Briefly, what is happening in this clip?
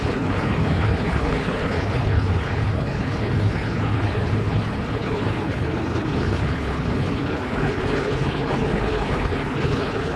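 A field of IMCA Modified dirt-track race cars running at racing speed, their V8 engines blending into one steady drone.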